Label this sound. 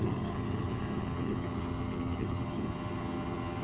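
motorcycle engine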